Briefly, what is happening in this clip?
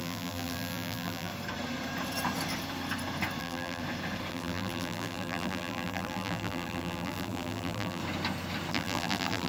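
Volvo crawler excavator's diesel engine running steadily while it levels soil with its bucket, with a few short clanks.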